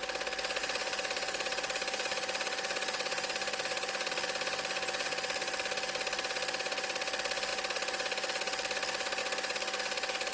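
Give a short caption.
Film projector running: a steady mechanical clatter from the film-advance mechanism, with a constant whining tone over it.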